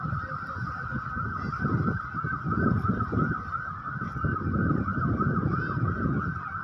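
A siren sounding in a fast up-and-down yelp, warbling several times a second, over low rumbling background noise. Near the end it sweeps up again from low and carries on yelping.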